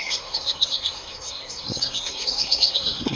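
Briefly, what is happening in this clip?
A flock of American goldfinches twittering and singing in a long run of rapid, high chirps and warbles.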